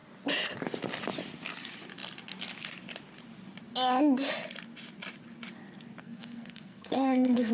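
Crinkly yellow foil blind-bag wrapper being handled and opened by hand to get at a small plastic toy figure, giving irregular crackles, strongest near the start.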